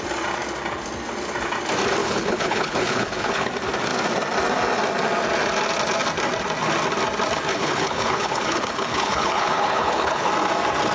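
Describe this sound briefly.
Industrial horizontal bandsaw running, its blade cutting through a 4-inch PVC pipe.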